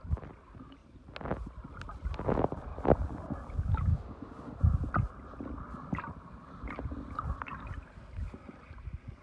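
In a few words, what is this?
water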